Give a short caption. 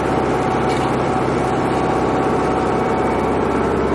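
A heavy engine running steadily at one constant speed, loud and even throughout.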